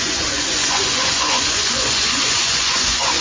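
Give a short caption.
Sliced mushrooms sizzling in herb butter in a cast-iron skillet, stirred and turned with a metal spoon that now and then knocks and scrapes on the pan.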